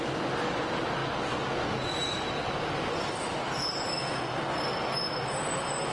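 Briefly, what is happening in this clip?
Class 153 single-car diesel railcar drawing slowly into the platform and coming to a stand, its diesel engine running under a steady rumble.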